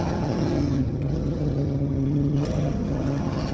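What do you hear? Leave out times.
Small-block Ford 302 (5.0) V8 with a Comp Cams XE266HR camshaft accelerating, heard from inside the cabin. The engine note climbs and falls in pitch several times over a heavy low rumble.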